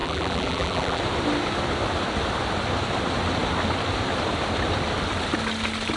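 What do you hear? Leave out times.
Water rushing over rocks in a small rainforest stream and waterfall, a steady splashing rush.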